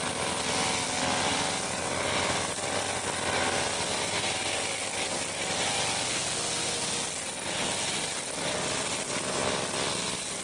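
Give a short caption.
Petrol brush cutter running at high revs while its line head cuts grass, its engine note wavering slightly up and down as it meets the grass.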